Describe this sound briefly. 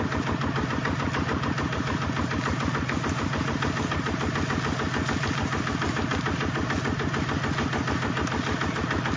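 HINOTA two-wheel walking tractor's single-cylinder diesel engine running steadily with an even beat.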